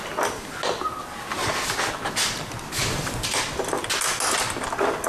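Scattered light clicks and knocks of objects being handled, a dozen or so irregular short taps spread over several seconds.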